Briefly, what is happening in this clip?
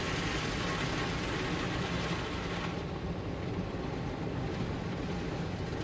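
Automatic gantry car wash running over the car, heard from inside the cabin: a steady mechanical drone under a hiss of spray.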